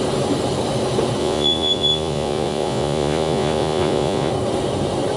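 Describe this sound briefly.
DQ-class diesel-electric locomotive running under load at the head of a loaded ore train: a steady engine drone with wheel-on-rail noise.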